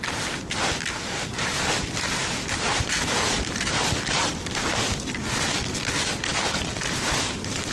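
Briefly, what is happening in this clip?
Hands squeezing and stirring a wet bait mix of rolled oats, cornmeal and creamed corn in a bucket: a continuous crackling squish with many small rustles and clicks.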